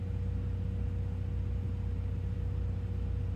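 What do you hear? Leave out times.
Steady low drone inside a slow-moving 12-series passenger coach, with a thin steady whine a little under 500 Hz above it and no change in pace throughout.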